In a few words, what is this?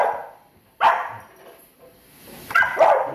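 dog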